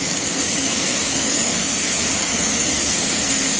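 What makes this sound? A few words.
gas stove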